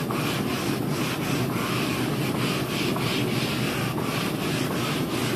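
Handheld whiteboard eraser wiping across a whiteboard in repeated back-and-forth strokes: a soft, faint rubbing swish about two to three times a second, stopping at the very end.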